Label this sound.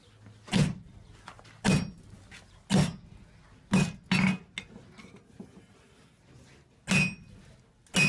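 hammer on anvil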